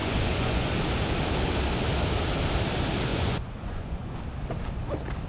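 Rushing water running high, which the speaker calls 'raging': a steady, even rush of noise. It cuts off suddenly about three and a half seconds in, leaving a quieter outdoor background with a few faint short chirps and ticks.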